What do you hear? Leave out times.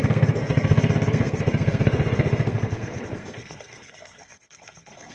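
Small motorboat engine running with a steady, even drone.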